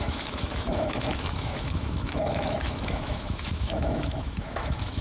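A cyclist breathing hard in short puffs about every second and a half, over the steady rolling noise of mountain-bike tyres on a gravel track with scattered clicks and rattles.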